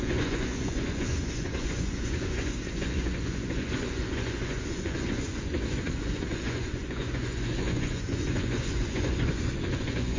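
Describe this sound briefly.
Container freight train passing close at speed.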